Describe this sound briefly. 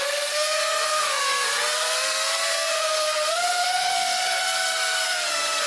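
FPV quadcopter's brushless motors and propellers whining, heard from its own on-board camera, the pitch rising and falling with the throttle as it flies.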